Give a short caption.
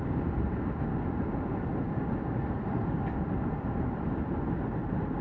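Steady road noise inside a pickup truck's cabin at highway speed: tyres on asphalt and engine drone.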